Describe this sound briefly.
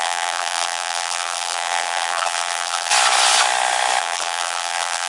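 Hand-held applicator pad rubbing hard wax oil into pallet-board wood.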